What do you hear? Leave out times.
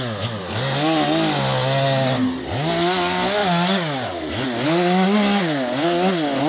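Two-stroke chainsaw cutting into western red cedar, its engine revving up and down over and over, the pitch rising and falling with each short cut.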